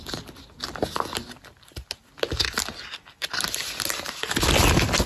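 Crinkling and crackling of plastic packaging as thin plastic stencil sheets are handled and pulled out of their pack, irregular and busiest in the last two seconds.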